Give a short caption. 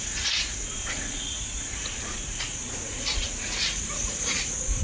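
Crickets trilling in a steady high-pitched drone.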